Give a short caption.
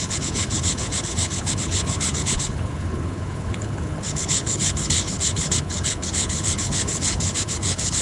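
Imagine Ink magic marker scribbling quickly back and forth on the book's coated paper: a fast, scratchy rubbing.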